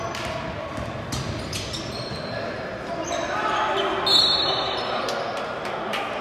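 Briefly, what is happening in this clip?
Basketball game sounds in a gym: players' and spectators' voices calling out, with a basketball bouncing on the hardwood court and scattered sharp knocks.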